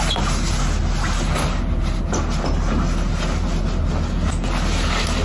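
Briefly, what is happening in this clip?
Rustling of a nylon puffer vest being pulled on.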